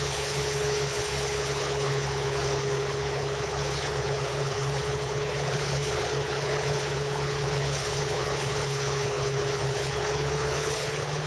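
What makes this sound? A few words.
motorboat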